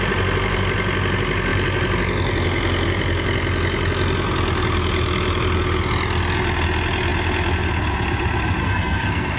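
Massey Ferguson tractor engine working steadily as the tractor creeps forward on a pull. Its pitch sags a little twice, as if lugging under load, and the sound fades out near the end.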